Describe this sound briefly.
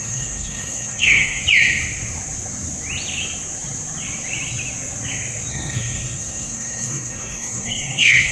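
Forest stream ambience: a steady high insect drone with birds calling over it, repeated sharp falling chirps.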